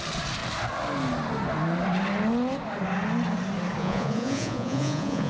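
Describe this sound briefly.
Drift cars on a tandem run, engines revving up and down with the throttle over the screech of sliding tyres.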